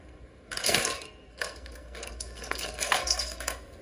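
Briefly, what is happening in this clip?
Handling noises as a baby monkey is dressed on a quilt: rustling and scraping of cloth with small clinks.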